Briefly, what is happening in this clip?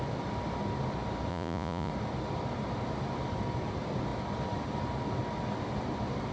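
Inside a Beijing subway car standing at a platform.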